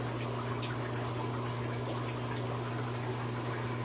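Aquarium pump running with a steady low hum, over the even wash of moving water.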